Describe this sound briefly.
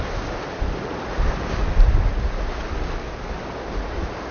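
Sea waves washing onto a rocky shore, swelling and easing, with gusts of wind rumbling on the microphone.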